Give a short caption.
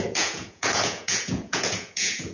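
Hand slaps on the legs and boots, claps and heel clicks of a Hungarian Roma men's slapping dance (bokázós csapássorozat).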